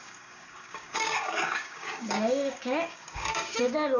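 Chicken pieces being turned by gloved hands in a thick marinade in a glass baking dish, with a metal spoon clinking sharply against the glass twice. From about two seconds in, a person's voice speaks over it.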